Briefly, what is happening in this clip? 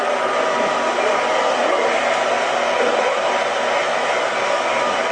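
Handheld hair dryer blowing steadily, a constant rushing air noise with a steady whine, dipping briefly a few times. A West Highland White Terrier puppy barks at it now and then.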